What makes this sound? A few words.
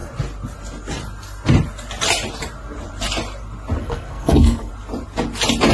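taps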